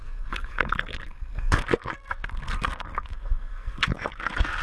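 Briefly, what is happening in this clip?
Fast, churning water of a swimming-pool rapids ride, heard from a camera riding at the surface: a constant deep rumble of rushing water with many sharp splashes and slaps against the camera.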